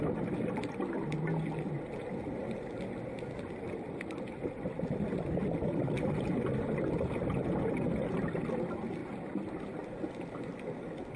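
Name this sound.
scuba bubbles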